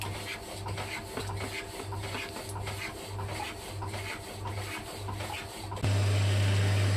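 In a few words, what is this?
power saw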